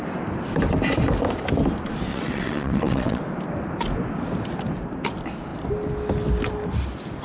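Handling noise on a plastic kayak deck: scattered knocks and clicks as a landed halibut is fastened to a metal fish clip, with a brief steady tone about five and a half seconds in and a short louder sound at the very end.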